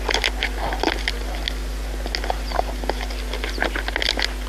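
Spotted hyaena crunching buffalo bones: irregular sharp cracks and crunches in two busy clusters, one about a second in and one near the end, with sparser cracks between.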